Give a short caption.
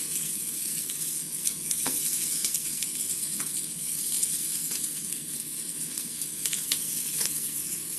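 Oil-basted hen pieces sizzling in a very hot pan: a steady frying hiss with scattered sharp crackles and pops.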